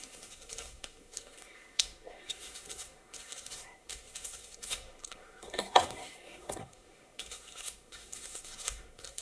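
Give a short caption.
Toothbrush bristles scrubbing inside a Nintendo Switch's USB-C charging port, a rapid scratchy clicking, to clean out a port that makes poor contact in the dock.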